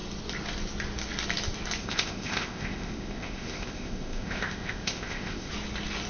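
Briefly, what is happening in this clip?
Garlic cloves and dried red chillies sizzling in hot oil in a non-stick kadai, with many small crackles, as a wooden spatula stirs them around the pan.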